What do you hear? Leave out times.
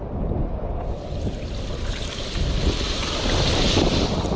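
Strong wind, about 25 knots, buffeting an action camera's microphone in a steady low rumble, with brief hissing washes of choppy water.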